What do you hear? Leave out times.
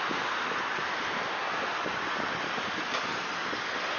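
Jet engines of a Citilink Airbus A320-200 at takeoff power, a steady rushing noise heard from beside the runway as the airliner rolls and lifts off.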